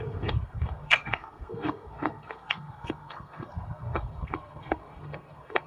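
Close-up chewing and mouth sounds of someone eating: irregular wet clicks and smacks, several a second, picked up by a clip-on microphone.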